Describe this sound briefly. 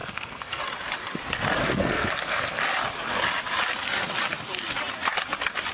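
Skateboard wheels rolling on a rough asphalt path: a steady rolling noise broken by many small clicks and clacks from the board.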